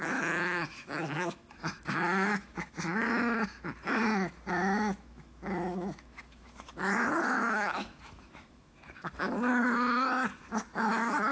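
Chinese Crested dog growling in play: a run of short, pitched, wavering growls with brief breaks between them, a quieter pause about eight seconds in, then longer growls near the end.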